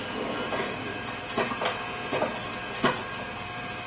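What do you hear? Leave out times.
A steady mechanical drone, like a running motor.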